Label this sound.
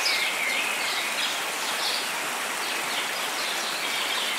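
stream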